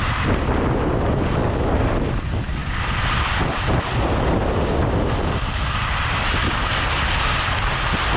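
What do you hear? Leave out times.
Wind rushing over the microphone of a skier moving at speed.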